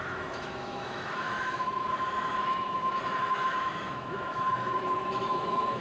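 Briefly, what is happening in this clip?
Manx Electric Railway tramcar 5 and trailer 44 running round a curve.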